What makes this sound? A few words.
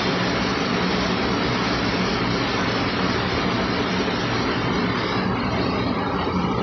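background noise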